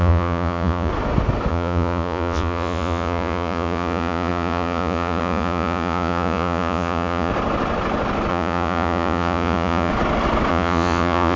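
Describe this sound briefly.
Nissan Diesel CK482 tractor unit's diesel engine idling steadily.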